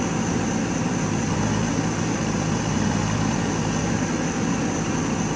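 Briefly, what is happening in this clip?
JCB backhoe loader's diesel engine running steadily under load while the backhoe arm digs and piles mud.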